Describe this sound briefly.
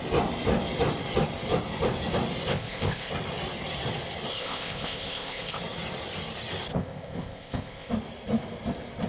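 Southern Railway Maunsell S15 class 4-6-0 steam locomotive No. 847 moving slowly.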